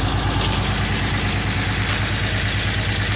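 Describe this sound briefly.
A truck engine idling steadily, with an even low throb.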